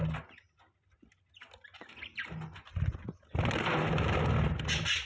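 Budgies in a cage: three bursts of rustling and scuffling, the longest about three and a half to four and a half seconds in, with a couple of short high chirps near its end.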